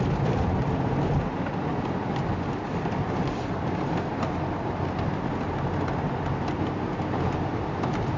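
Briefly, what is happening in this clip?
Steady cabin noise of a car driving at road speed along a highway, an even drone of engine and road noise.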